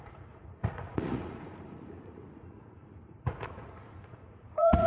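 Aerial fireworks going off at a distance: several sharp bangs, one followed by a short hiss. Near the end a loud, steady, shrill tone starts and takes over.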